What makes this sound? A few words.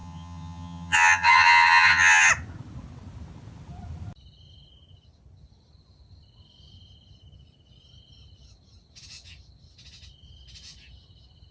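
rooster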